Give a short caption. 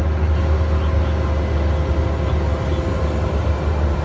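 Engine running steadily at a constant speed, a loud, even low hum heard from inside the cab of the machine.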